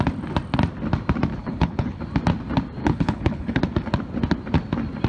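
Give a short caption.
Fireworks finale barrage.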